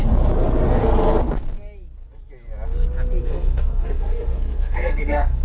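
A vehicle driving along a street: a steady low engine and road rumble with rushing noise. Near the middle the noise drops off sharply for about a second, then comes back.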